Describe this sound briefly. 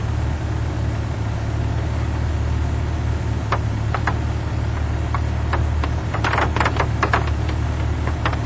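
Steady low hum of a parked car's idling engine heard from inside the cabin.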